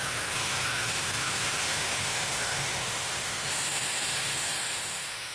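Steam locomotive letting off a steady hiss of steam, growing brighter about three and a half seconds in and fading out at the end.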